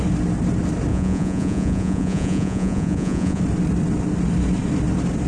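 A steady low machine hum over an even rushing noise, with no change in pitch or level.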